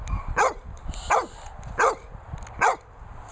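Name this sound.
dog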